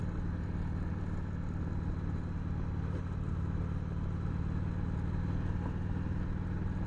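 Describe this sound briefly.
Harley-Davidson Sportster's air-cooled V-twin engine running at a steady cruise, its note holding even, with steady road noise heard from the rider's seat.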